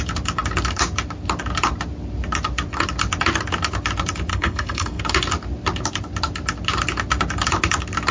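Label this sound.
mechanical keyboard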